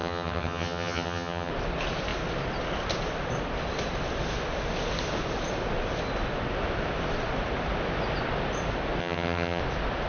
Royal National Park, NSW, Australia - Picking up my microphone in the coastal forest in the morning
A few minutes of the morning ambience as you slowly start to hear me enter up the hillside to collect my recording. A quick check of the recorder, it worked? Yes! (I've come to pick up my recorder before only to find that I didn't set it up properly and it only recorded a few hours which has been very dissapointing!)
Recorded with an AT BP4025 into a Tascam DR-680.
BixPower MP100 was used as an external battery, it still had about half it's battery life left when I picked it up the next morning.